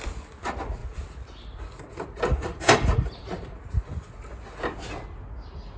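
Irregular knocks and clatter of small sheet-steel patch pieces being handled and fitted, with the loudest cluster about two and a half seconds in.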